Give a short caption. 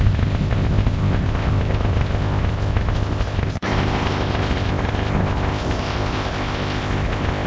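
Heavy, steady wind buffeting on a microphone mounted on a moving motorcycle at road speed, with the bike's engine and road noise buried underneath.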